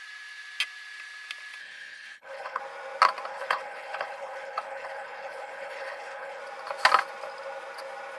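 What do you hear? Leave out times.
Scattered taps and clicks as a clay mask and paintbrush are handled on a tabletop.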